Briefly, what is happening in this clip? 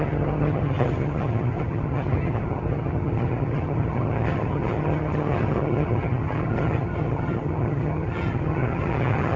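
Passenger train running, heard from inside the carriage at an open window: a steady low rumble of wheels on rails.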